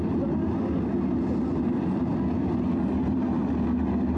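Engines of 305 sprint cars, small-block V8s, running hard as the cars race past together in a steady, dense drone.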